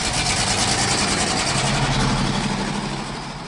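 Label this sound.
explosion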